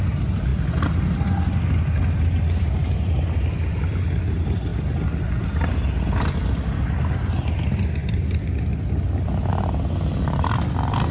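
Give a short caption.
Motorcycle engine running steadily under way.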